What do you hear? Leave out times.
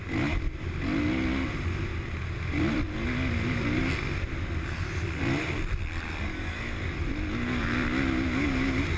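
Honda CRF450 single-cylinder four-stroke motocross engine being ridden hard. It revs up and down in pitch over and over as the rider works the throttle through the gears, with a few brief backings-off.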